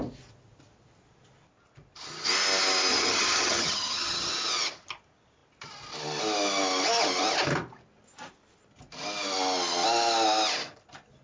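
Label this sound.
cordless drill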